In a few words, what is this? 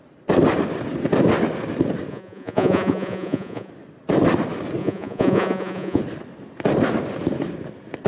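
fireworks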